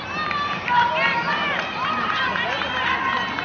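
Several high voices shouting and calling out over one another during play in a youth soccer game. The calls are short and overlapping, with no clear words.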